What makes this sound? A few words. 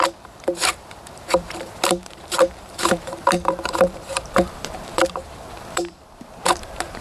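knife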